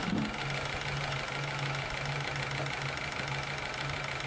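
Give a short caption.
Small homemade brass twin-cylinder, double-acting steam engine running fast on live steam, with a rapid, even pulsing chuff and clatter as it drives a small DC motor as a generator.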